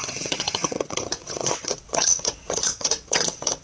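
Plastic shampoo bottle being squeezed over a small lid, giving a run of irregular clicks and crackles, with little or no shampoo coming out of the nozzle. The loudest clicks come about halfway through and at the end.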